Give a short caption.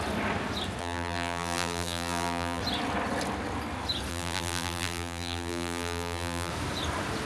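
City street traffic.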